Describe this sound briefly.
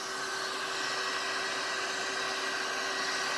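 ReDeTec Protocycler filament recycler running: a steady mechanical whir with a constant hum underneath.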